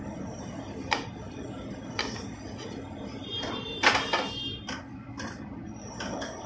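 Koftas dropped into thick gravy in a non-stick pan, then a wooden spoon stirring and knocking against the pan, giving soft knocks and scrapes every second or so; the loudest knock comes about three and a half seconds in. A faint, high, steady whine runs underneath.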